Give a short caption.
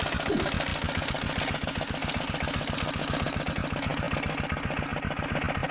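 Single-cylinder diesel engine running steadily with a fast, even putt, belt-driving a tube-well water pump.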